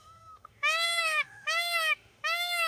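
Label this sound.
peacock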